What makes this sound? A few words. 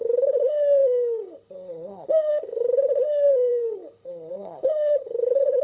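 dove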